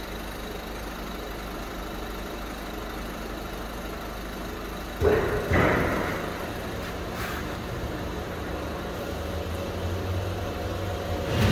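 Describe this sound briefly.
Brake roller tester running a car's wheels: a steady machine hum.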